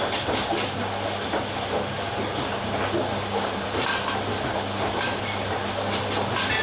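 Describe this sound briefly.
Bosch Logixx 6 front-loading washing machine tumbling a wet blanket during a rinse: a steady drum-motor hum under the swish of wet laundry and water.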